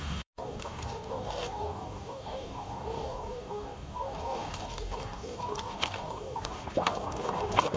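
Husky lapping pool water, with sharp little splashes and laps clustered near the end, over a steady run of short rising-and-falling calls repeating a few times a second.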